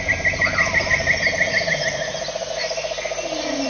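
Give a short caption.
Wildlife soundscape fading in: frogs and insects trilling, with a steady rapid pulsing trill and a higher, faster chirping trill.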